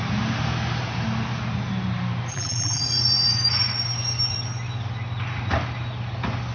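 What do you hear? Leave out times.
Mack LR side-loader garbage truck's diesel engine running steadily and revving briefly.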